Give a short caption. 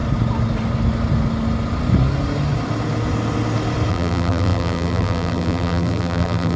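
A truck engine idling steadily, with people talking in the background.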